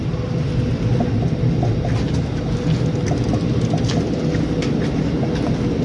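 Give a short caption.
A multi-car passenger train running past on the tracks below.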